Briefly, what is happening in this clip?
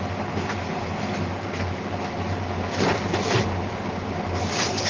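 Kitchen noise under a steady low hum.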